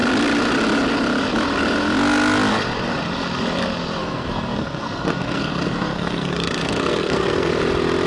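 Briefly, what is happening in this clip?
Beta RR 450 four-stroke single-cylinder enduro motorcycle engine heard up close from the bike, revving up and down over and over as it pulls up a rough dirt climb. Loud throughout.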